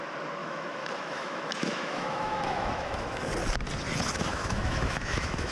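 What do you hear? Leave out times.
Ice hockey rink play at close range: skate blades scraping on the ice and sticks and puck clacking in a run of short knocks, over a steady hum.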